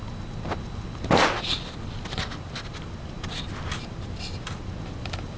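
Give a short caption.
Handling noise.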